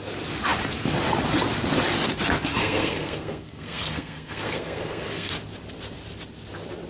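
Rustling and handling noise, with scattered light clicks. It is loudest between about one and three seconds in and eases off after that.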